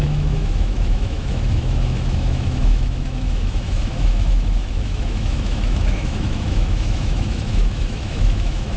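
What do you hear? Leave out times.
Car driving on a wet road, heard from inside the cabin: a steady low rumble of engine and road noise with an even hiss of tyres on wet pavement.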